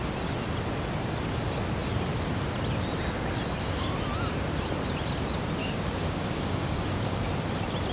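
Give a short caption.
Many birds chirping and calling, with short high calls coming thick and fast over a steady outdoor hiss.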